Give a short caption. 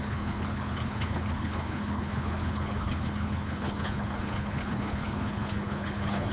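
Renault farm tractor's diesel engine running, heard from inside the cab.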